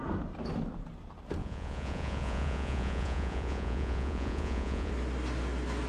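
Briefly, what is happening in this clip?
Farm tractor engine running close by.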